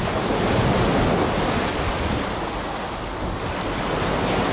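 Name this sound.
waves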